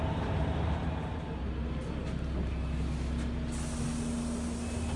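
City bus engine running, heard from inside the cabin. About three and a half seconds in, a loud, steady air hiss from the bus's pneumatics starts as it comes to a stop.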